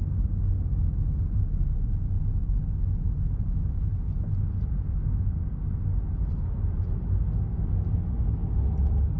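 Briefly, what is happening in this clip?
Steady low road rumble of a car travelling at expressway speed, heard from inside the cabin, with a few faint ticks.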